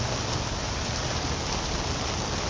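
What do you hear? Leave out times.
Steady hiss-like background noise with a low hum underneath.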